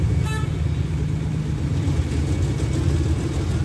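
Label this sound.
road traffic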